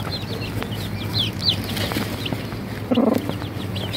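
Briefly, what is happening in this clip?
Chicks peeping in a steady stream of short, high cheeps, while a mother hen clucks now and then.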